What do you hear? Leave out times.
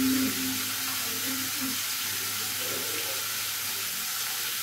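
Lidded pot of tomato sauce simmering on a lit gas burner: a faint, steady hiss, with faint low tones coming and going in the background.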